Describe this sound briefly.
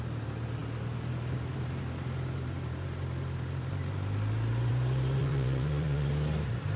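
Honda CB1000R inline-four engine running through its stock exhaust while the bike is ridden in traffic.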